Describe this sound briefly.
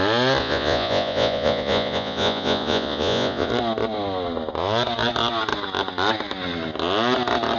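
Chainsaw engine running loud, its pitch rising and falling over and over as it revs up and drops back while cutting a large log.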